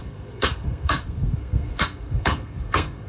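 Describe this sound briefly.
Sharp knocks of tapping on a wooden block to drive a Nikko 24V starter motor's armature and its bearing down into the housing.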